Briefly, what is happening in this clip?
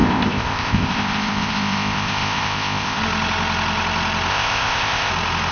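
1998 Case 580L backhoe's Case 4390 four-cylinder diesel engine running steadily as the machine drives.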